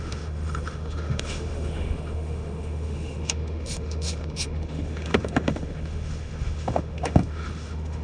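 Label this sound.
outboard motor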